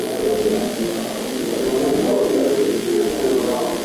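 Indistinct, muffled chatter of several people talking at once, with no single clear voice.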